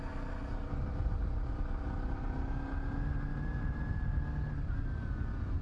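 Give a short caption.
Kawasaki Ninja 250R's parallel-twin engine running as the bike rides and slows.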